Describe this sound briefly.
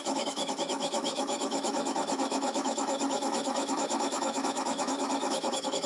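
Oil whetstone on a Toohr guided sharpening system scraping along a kitchen knife's steel edge, a steady rasping sound.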